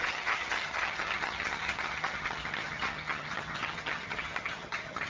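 Audience applauding, many hands clapping at once, the clapping gradually thinning out and growing quieter near the end.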